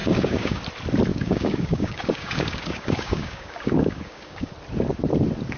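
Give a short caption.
Wind buffeting the microphone over water sloshing and splashing as a man wades through icy shallow water.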